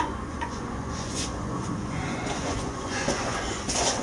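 A few faint, irregularly spaced clicks and taps from small objects being handled, against quiet room tone.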